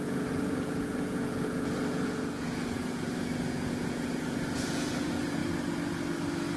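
Steady low hum with a faint hiss: background room tone. Its pitch drops slightly about two and a half seconds in.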